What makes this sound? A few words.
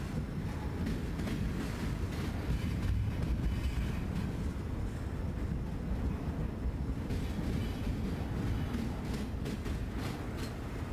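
freight train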